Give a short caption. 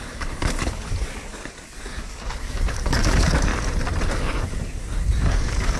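Mountain bike ridden down a rough technical trail: a steady rush of tyre and wind noise, broken by frequent knocks and rattles as it goes over bumps.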